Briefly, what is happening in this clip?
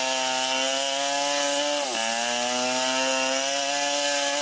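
Stihl MS 070 two-stroke chainsaw ripping lengthwise through a large mango log, its engine loaded in the cut.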